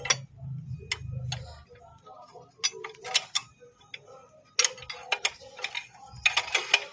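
Ratchet wrench on a long socket extension clicking in four short bursts of rapid ticks as a mounting bolt is turned.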